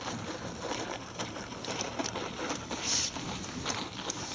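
Outdoor ambience on lake ice: a steady hiss with irregular light clicks and crunches, and a brief louder hiss about three seconds in.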